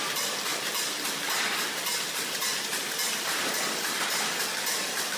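Pre-fold and crash-lock bottom folder gluer running: a steady mechanical clatter with rapid, regular clicking as cardboard box blanks feed through.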